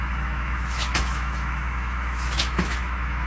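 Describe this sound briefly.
Scissors snipping through a flat of rockwool starter cubes, cutting off single cubes: a string of short, soft, irregular cuts over a faint low room hum.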